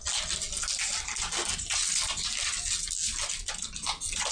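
Plastic foil wrapper of a Panini football card pack crinkling and crackling in irregular bursts as hands struggle to tear it open.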